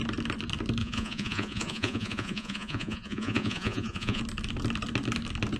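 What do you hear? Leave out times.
Steady fast typing on a Cooler Master MasterKeys Pro S RGB tenkeyless mechanical keyboard, its key switches and stabilizers lubed.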